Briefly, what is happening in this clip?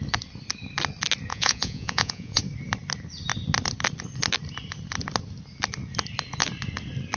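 Wood campfire crackling.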